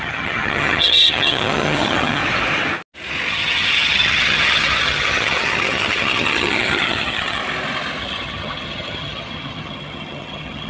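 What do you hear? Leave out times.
Trucks passing on a highway one after another, their engine and tyre noise rising and fading as each goes by.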